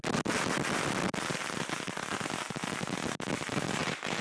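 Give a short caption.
A long string of firecrackers, tens of thousands strong, going off in a continuous, very loud rapid crackle.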